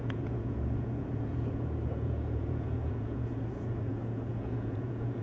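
Steady low hum under a constant background rush, with no distinct events standing out.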